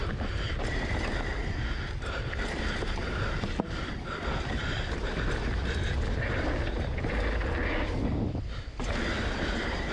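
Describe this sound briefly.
Mountain bike descending a loose dirt trail at race speed, heard from a camera on the bike or rider: continuous rushing wind on the microphone mixed with tyre roar on the dirt and the rattle of chain and frame over rough ground.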